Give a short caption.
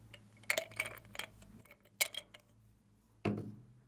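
Small plastic makeup tubes and caps handled and opened over a glass baking dish: a scattered run of sharp clicks and clinks, some in quick little clusters.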